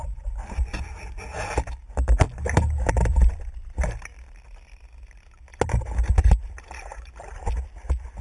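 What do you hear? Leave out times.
Water sloshing and splashing around a paddleboard, with frequent sharp knocks and bumps on the board close to the microphone over a constant low rumble.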